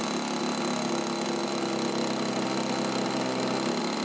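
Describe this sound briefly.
Small glow-type model-airplane engine of a Lanzo Record Breaker starting.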